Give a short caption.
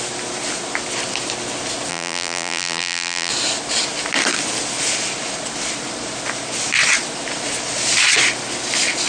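Hands handling crocheted frog pieces and drawing yarn through while sewing them together: soft scattered rustles and a few sharp clicks.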